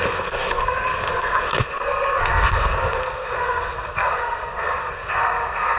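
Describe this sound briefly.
A pack of Basset Griffon Vendéen hounds baying in the distance as they run a scent.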